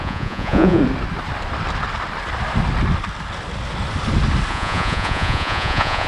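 Wind buffeting the microphone and skis scraping and hissing over hard, patchy snow while skiing downhill, a steady rumbling noise. A short pitched sound cuts in briefly about half a second in.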